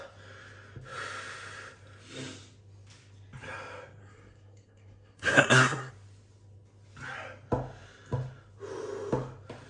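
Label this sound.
breathing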